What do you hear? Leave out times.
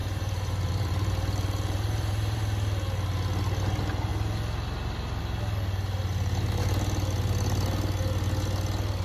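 Engine of a stand-on mini compact track loader running steadily, its level swelling and easing a few times as the machine is worked.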